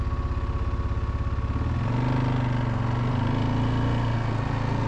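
ATV engine idling with an even, pulsing chug. About two seconds in, the throttle opens and it runs on at a higher, steady pitch.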